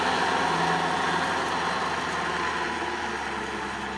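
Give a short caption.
Kubota M6040 tractor's four-cylinder diesel engine running steadily while it drives a rear rotary tiller through the soil.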